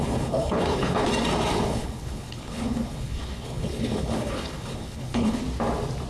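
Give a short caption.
Grated-potato pakoras deep-frying in hot oil with a steady faint sizzle.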